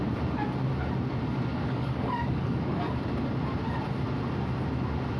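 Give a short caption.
Passenger train running, heard from inside the coach: a loud, steady rumble of wheels on the track, with faint passenger voices.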